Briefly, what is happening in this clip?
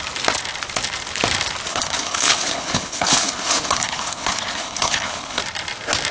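Fallkniven A2 Wilderness, a large fixed-blade survival knife, chopping into the trunk of a dead tree.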